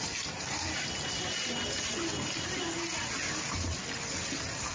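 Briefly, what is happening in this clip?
Hands squishing and scraping a wet masala paste of spice powders, yoghurt and lemon juice around a large steel plate.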